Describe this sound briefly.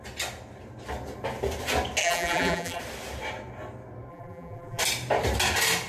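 Scattered clinks, clicks and clatter of hard objects being handled, a dozen or so sharp knocks spread through, with a faint steady hum underneath.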